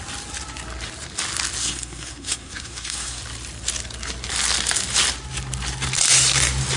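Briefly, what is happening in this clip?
Foam-bead slime being kneaded and squeezed by hand: irregular crackling and crunching of the polystyrene beads.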